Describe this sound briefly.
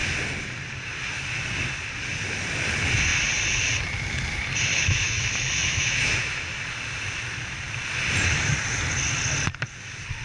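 Wind rushing over the helmet camera's microphone in skydiving freefall.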